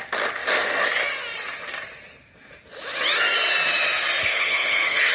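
Small electric motor of a Lightning McQueen toy car whirring: a rough whir for about two seconds, then a whine that rises in pitch and holds for about two seconds before cutting off near the end.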